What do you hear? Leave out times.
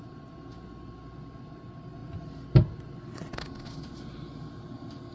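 Tabby cat purring close up, a steady low rumble.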